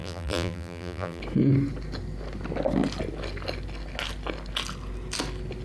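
Close-miked chewing of puri and curry, moist and soft, with a short low hummed vocal sound about one and a half seconds in. From about four seconds in, three crisp crunching bites into a raw green chilli.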